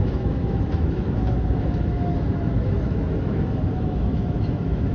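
Taoyuan Airport MRT train running, heard from inside the carriage: a steady low rumble with a faint whine.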